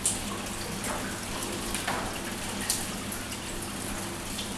Innstraße, Innsbruck, Österreich - Raindrops in the courtyard
vogelweide, waltherpark, st. Nikolaus, mariahilf, innsbruck, stadtpotentiale 2017, bird lab, mapping waltherpark realities, kulturverein vogelweide, dripping rain from rooftop